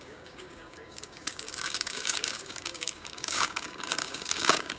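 Foil wrapper of a 2020 Panini Mosaic football card pack being crinkled and torn open by hand. The crackling starts about a second in and has its sharpest burst near the end.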